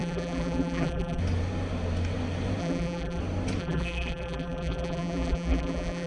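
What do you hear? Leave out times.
Hyundai crawler excavator's diesel engine running steadily under load while it digs, swings and loads a dump truck, a constant low drone.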